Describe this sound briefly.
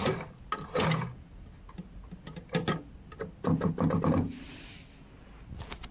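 Hands handling the plastic door and front panel of a Miele toy washing machine: bursts of clicking, knocking and rubbing come in short clusters, with no motor running.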